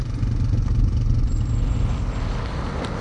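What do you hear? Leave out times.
Vehicle engine and tyres on a rough dirt road, heard from inside the cabin: a steady low rumble.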